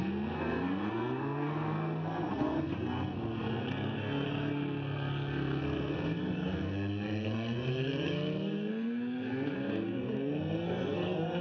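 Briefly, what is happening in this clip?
Several front-wheel-drive stock cars racing at once, their engines revving up and down over one another in repeated rising and falling swells as the drivers accelerate and lift.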